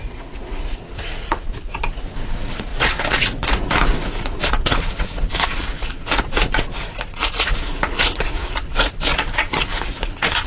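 Tarot cards being shuffled by hand: an irregular run of short card clicks and flicks, sparse at first and getting busier after a few seconds.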